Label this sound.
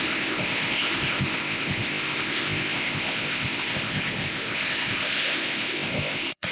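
hiss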